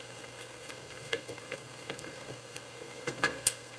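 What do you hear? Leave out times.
Scattered small clicks and taps of hands and a screwdriver working on a converter box's metal chassis and power-supply board as its screws are taken out.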